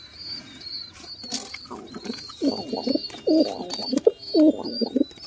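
Domestic pigeons cooing, a run of rhythmic low coos starting about one and a half seconds in and repeating several times.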